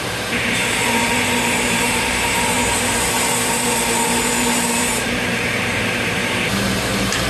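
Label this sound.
power tool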